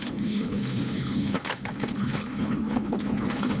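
A fishing boat's engine running with a steady low hum under wind and water noise, with a couple of sharp knocks about one and a half seconds in.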